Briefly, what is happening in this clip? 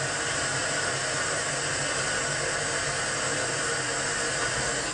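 Kitchen tap running into a plastic measuring jug.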